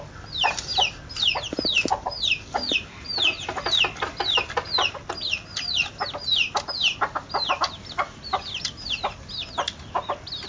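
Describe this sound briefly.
Chicks peeping.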